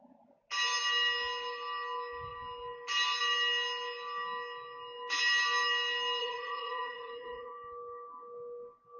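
Altar bell struck three times, about two seconds apart, each strike ringing on and slowly dying away: the bell rung at the elevation of the chalice after the consecration at Mass.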